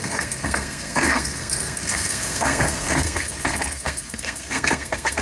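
Metal spatula scraping and tapping on a flat tawa while scrambling eggs into masala, in irregular strokes that come quicker in the last couple of seconds.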